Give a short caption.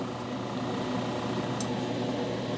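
A small paint spray gun hissing in short on-off passes as it lays down a first coat of clear coat.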